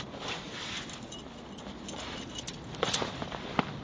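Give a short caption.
A leather belt being handled and pulled out straight by gloved hands, with small metallic clinks and rustling of gloves and jacket.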